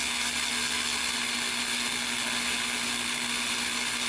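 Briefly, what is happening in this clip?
Dremel rotary tool running steadily with a fine burr bit, grinding the molded trim off a small die-cast metal car body.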